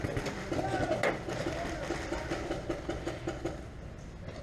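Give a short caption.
Paintball markers firing across the field: sharp pops at irregular intervals, single and in short runs.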